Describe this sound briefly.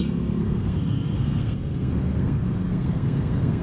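Busy street traffic, mostly motorcycles with some cars, passing steadily in a continuous low engine and tyre rumble.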